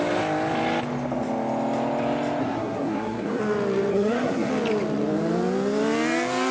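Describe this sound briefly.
BMW drag cars' engines at full throttle, their pitch climbing through each gear and dropping sharply at every shift, one hard acceleration after another, with a few brief sharp noises in between.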